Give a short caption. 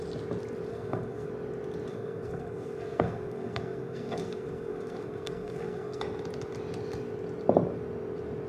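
Silicone spatula scraping and squishing around the inside of a glass baking bowl to loosen a baked bread, with scattered light taps over a steady hum.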